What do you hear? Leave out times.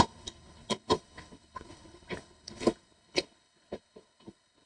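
Wooden dal masher pounding cooked dal in an aluminium pressure cooker.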